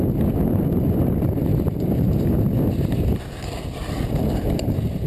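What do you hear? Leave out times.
Mountain bike riding fast over a rough volcanic cinder track, heard from an on-board camera: loud wind buffeting the microphone mixed with tyre rumble and the rattle of the bike.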